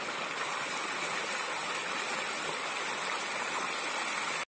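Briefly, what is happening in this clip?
Forest stream rushing and splashing over rocks in a small cascade, a steady rush of water.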